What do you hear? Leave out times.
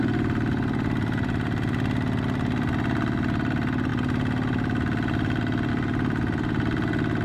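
Two-wheel walking tractor's single-cylinder diesel engine running steadily under load as its wheels churn through deep paddy mud.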